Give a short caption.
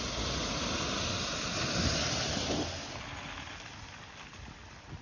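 A car driving through deep, flowing floodwater.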